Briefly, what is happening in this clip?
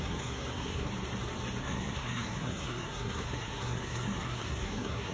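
Steady wind noise: an even hiss with an unsteady low rumble on the microphone.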